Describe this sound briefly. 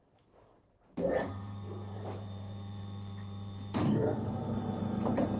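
Harrison metal lathe starting up and running.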